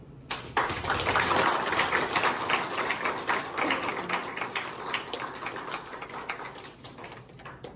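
Audience applauding, starting suddenly about half a second in and gradually dying away.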